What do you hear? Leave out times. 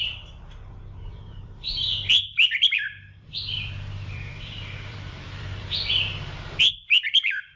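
Red-whiskered bulbul singing.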